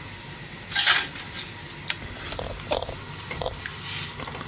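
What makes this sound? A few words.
pouring liquid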